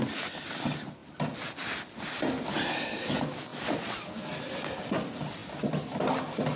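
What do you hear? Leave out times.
Tool clicking and scraping at the brass service valves of a new air-conditioner condensing unit as the valve stems are wound open by hand. A steady hiss runs underneath.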